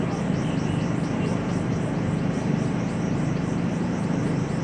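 Steady background noise of a large seated crowd at an outdoor wrestling ground, with a low hum and a fast, even high-pitched chirping repeating several times a second.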